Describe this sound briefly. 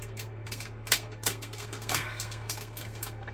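Flexible, still-tacky resin sheet crackling and clicking irregularly as it is pressed and bent by hand over a form, with a few sharper clicks, over a steady low hum.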